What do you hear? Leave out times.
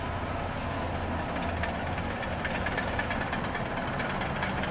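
Caterpillar D6R XL crawler dozer's six-cylinder diesel running steadily as the machine works, with clattering from its steel tracks. Heavy motorway traffic, trucks and buses, passes behind it.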